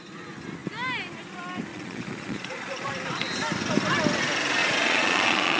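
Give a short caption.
Outdoor field hockey match ambience: distant shouts and calls from players and people along the sideline over wind rumble.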